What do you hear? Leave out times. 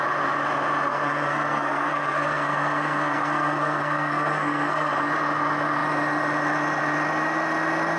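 Tribest Dynapro commercial blender's 2.5-horsepower motor running steadily at low manual speed, blending a melon smoothie.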